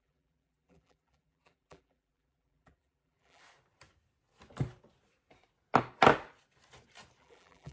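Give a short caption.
Brown paper gift bag crinkling and rustling in several short bursts as it is worked open.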